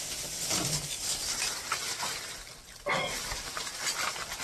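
Rustling and crinkling of a paper wrapping being opened by hand, with scattered small clicks from handling the item inside.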